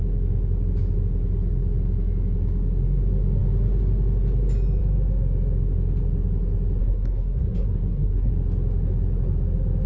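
A Wright New Routemaster double-decker bus on the move, heard from inside on the upper deck: a steady low rumble with a faint whine that rises a little about four and a half seconds in, and a few sharp rattles.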